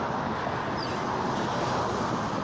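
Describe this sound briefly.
Steady rushing wind on a phone microphone while riding a bicycle along a road, mixed with road traffic noise.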